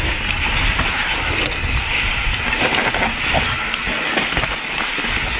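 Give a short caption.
Mountain bike riding down a dirt trail, heard from a camera mounted on the rider or bike.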